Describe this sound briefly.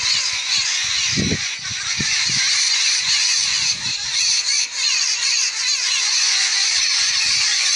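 A chorus of many birds chirping and chattering at once, a dense, unbroken twittering.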